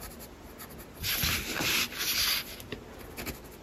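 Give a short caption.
Water-soluble graphite pencil (Sketch & Wash) shading on a paper tile.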